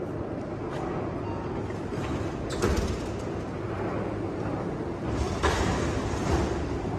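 Steady low rumble of a commuter-rail station concourse. About three seconds in, a sharp click comes as a travel card is held to a ticket gate's reader, and a louder rushing stretch with a few knocks follows near the end.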